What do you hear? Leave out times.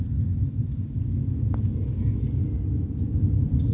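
Massey Ferguson 265 tractor's diesel engine idling steadily, a low even rumble.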